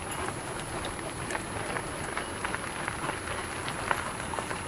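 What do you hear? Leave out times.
Wheels of a dog-drawn rig rolling over a gravel trail: a steady crackling patter with scattered small clicks throughout.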